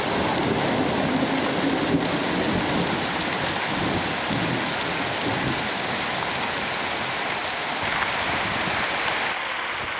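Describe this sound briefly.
Torrential rain pouring down in a steady loud hiss.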